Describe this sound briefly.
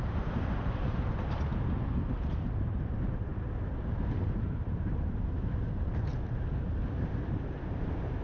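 Wind buffeting the microphone of a handlebar camera on a moving bicycle, a steady low rumble.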